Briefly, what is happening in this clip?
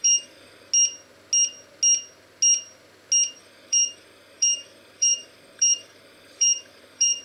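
Touch-control hob beeping as a finger presses its control key.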